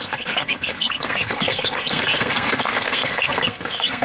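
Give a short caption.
A brood of young free-range chicks peeping continuously.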